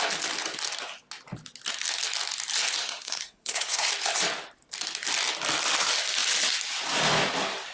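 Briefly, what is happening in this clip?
Foil trading-card pack wrappers crinkling and being torn open as the packs are handled, in repeated bursts.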